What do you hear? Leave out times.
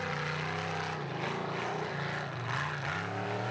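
Mega truck's big engine running hard through a mud bog pit, the revs repeatedly dropping and surging back up as the tyres bite and spin.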